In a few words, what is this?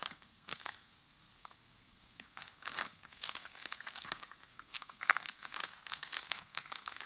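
snack bag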